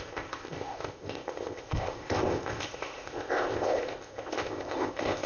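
Cardboard Pokémon card box being handled and opened on a table: light rustling, with a dull knock about two seconds in and a sharp click just after.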